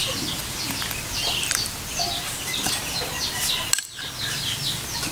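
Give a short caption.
Farmyard ambience: small birds chirp over and over in short falling notes, with chickens clucking.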